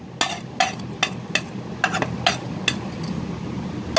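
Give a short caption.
Light clinks of a utensil tapping against a steel mixing bowl: about a dozen quick, irregular taps.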